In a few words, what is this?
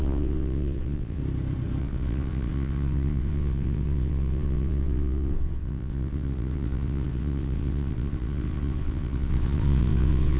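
motorcycle engine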